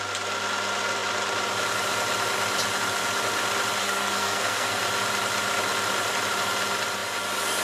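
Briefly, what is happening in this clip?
Milling machine cutting a metal bar with a 12 mm carbide end mill: a steady running sound from the motor and spindle, with a constant tone and the noise of the cut, shifting slightly in pitch a few times. The spindle is below 1000 rpm, a speed the machinist thinks too slow for a good finish.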